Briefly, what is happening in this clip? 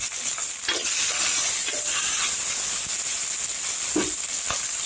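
Chopped tomatoes, green chillies and onions sizzling in hot oil in a pan, a steady high hiss, with scattered clicks of a utensil stirring them.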